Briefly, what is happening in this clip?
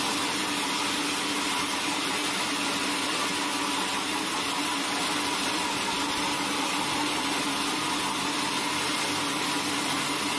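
A vertical bandsaw mill sawing lengthwise through a large timber. It makes a steady machine drone with a low hum and a higher whine, both held at one pitch and at one level throughout.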